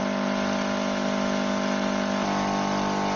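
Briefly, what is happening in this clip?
NGH GF60i2 60 cc inline twin-cylinder four-stroke gasoline model-aircraft engine running on a test stand with a two-blade propeller.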